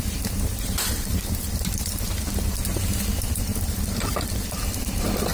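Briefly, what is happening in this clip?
Wood fire burning in a brick firebox, crackling with scattered sharp pops over a steady low rush.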